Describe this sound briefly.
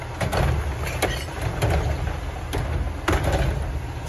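Autocar WXLL garbage truck with a McNeilus body and Curotto-Can arm, its diesel engine revving to drive the hydraulics with a steady whine as the arm lifts a cart.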